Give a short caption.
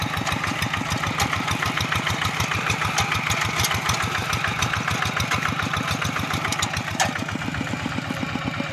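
Two-wheel hand tractor's single-cylinder diesel engine running steadily under load as it works a muddy rice paddy, with a fast, even chugging beat.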